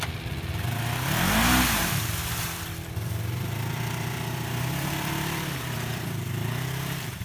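Polaris side-by-side UTV engine revving as it tries to drive out of a deep mud hole, stuck with its wheels churning in the mud. The revs climb and fall about one and a half seconds in, hold, and rise again near the end.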